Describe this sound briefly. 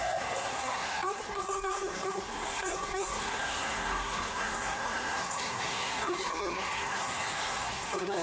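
Lorry air horns sounding again and again, in long held chords, as a line of truck tractor units drives past with engines running.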